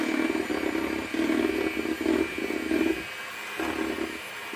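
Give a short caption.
Electric hand mixer running with its beaters turning in cake batter, a steady motor whir.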